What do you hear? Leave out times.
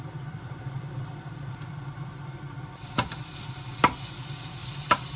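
Home kitchen cooking sounds: scattered handling clicks and knocks.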